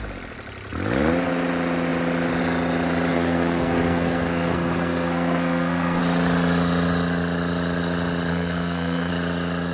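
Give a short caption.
1983 Kubota G6200's small three-cylinder diesel, fitted with a makeshift turbocharger, running hard.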